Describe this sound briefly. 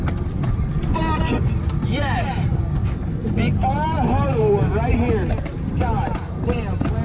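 Several skaters' voices calling out and chatting in the open.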